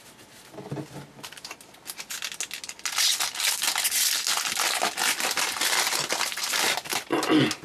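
Foil wrapper of a 2012 Bowman Jumbo baseball card pack being torn open and crinkled. A few small crackles lead into about four seconds of dense crinkling.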